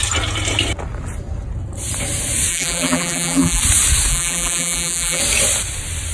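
Raw steak sizzling on the hot grate of a charcoal kettle grill as it is laid down with metal tongs, a steady hiss lasting a few seconds with a sharp click of the tongs about two and a half seconds in.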